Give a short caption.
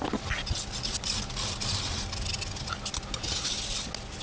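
Abrasive sanding stick rubbed back and forth on a plastic quadcopter propeller blade, taking off material to balance the blade. It comes in spells of raspy strokes, with scattered sharp clicks and taps as the prop is handled.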